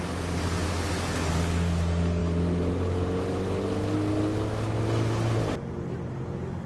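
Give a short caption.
Car engines at a drag race, revving and accelerating with their pitch rising and falling.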